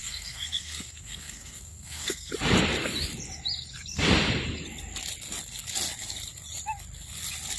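Outdoor forest ambience: a few faint bird chirps over a steady thin high tone, with two short whooshes of rustling noise about two and a half and four seconds in.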